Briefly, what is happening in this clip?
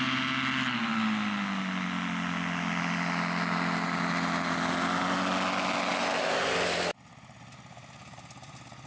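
Yamaha Phazer snowmobile engine and propeller of a Kolb Firestar ultralight running hard as the plane goes past on a grass strip, its pitch dropping each time it passes.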